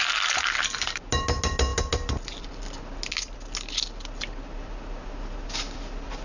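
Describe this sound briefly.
Kitchen handling sounds.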